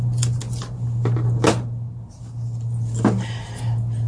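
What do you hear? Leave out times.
Scissors snipping cardboard into small plant labels, with faint ticks and a handful of sharp clicks over the first two-thirds, over a steady low hum.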